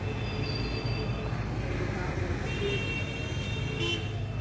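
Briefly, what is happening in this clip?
Vehicle engine running steadily in street traffic, heard from inside the vehicle.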